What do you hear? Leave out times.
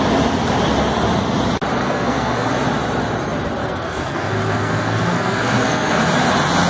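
Street traffic.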